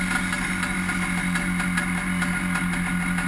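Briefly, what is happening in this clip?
Honda Pilot FL400 dune buggy's engine running under throttle as it drives across sand.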